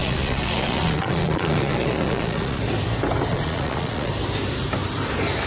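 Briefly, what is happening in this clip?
Scattered hard plastic clicks and knocks as a cordless rotary hammer, its charger and side handle are handled and lifted out of a hard plastic tool case, over a steady background hiss.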